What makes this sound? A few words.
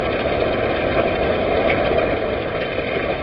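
machine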